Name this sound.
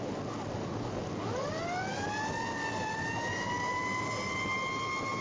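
siren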